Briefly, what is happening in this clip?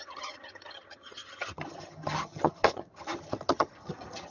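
Handling noise from heavy barn-wood beam blocks being moved about on a table saw top: a run of irregular short knocks and clicks mixed with scraping.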